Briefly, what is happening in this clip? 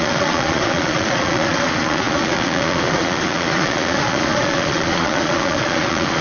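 Polypropylene baler twine extrusion line running, giving a steady, even machine noise with a faint hum.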